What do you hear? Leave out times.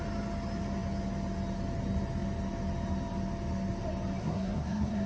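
Cabin noise of an Embraer ERJ-145 regional jet, its rear-mounted Rolls-Royce AE3007 turbofans running steadily: an even rushing hum with a held mid-pitched whine and a low, gently pulsing drone.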